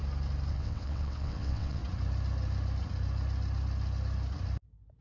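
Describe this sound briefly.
Carbureted four-cylinder engine of an early-1990s Honda Accord Maestro running steadily.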